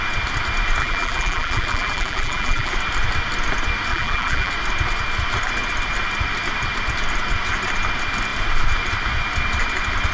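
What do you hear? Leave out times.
Computer keyboard keystrokes and mouse clicks, scattered and light, over a steady hiss with a faint high whine.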